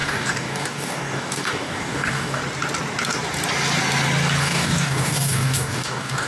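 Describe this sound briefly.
Scattered plastic clicks and knocks as a Jetfiber H5 fiber fusion splicer is handled and set down into its foam-lined hard carrying case.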